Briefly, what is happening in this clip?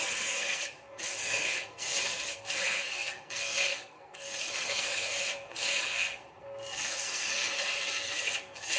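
Hand-held turning tool cutting into a large wooden stool blank spinning on a belt-driven wood lathe.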